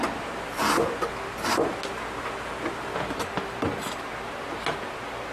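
Kitchen knife cutting eggplant into chunks on a plastic cutting board: several separate knocks of the blade through the eggplant onto the board, roughly a second apart.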